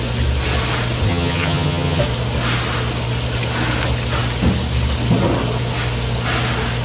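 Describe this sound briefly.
A fish-skinning machine's motor hums steadily while a nozzle sprays a jet of water over it, with a few soft wet knocks as mullet fillets are pressed across the board.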